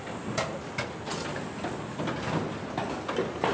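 Construction-site work noise: irregular knocks and clanks of tools and steel over a steady din of site machinery, with one loud thump near the end.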